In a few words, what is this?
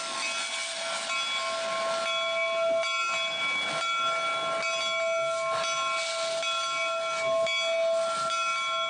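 locomotive bell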